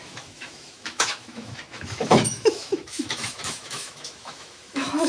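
Dogs moving about on a hard floor: scattered knocks and shuffling, with a couple of brief whimpers a little past the middle.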